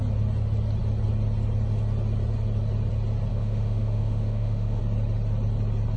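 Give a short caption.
Vehicle engine running steadily as a low, even hum, heard from inside the car.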